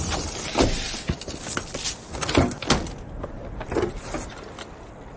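A car's rear hatch and cargo area being handled: a string of knocks and clunks, some ringing briefly, over a steady hiss that drops away about two and a half seconds in.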